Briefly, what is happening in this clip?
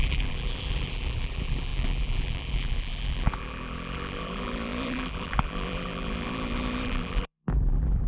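Wind rushing over an action camera's microphone with motorcycle engine noise, in a string of short riding clips cut together.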